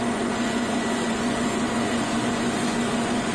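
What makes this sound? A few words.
motor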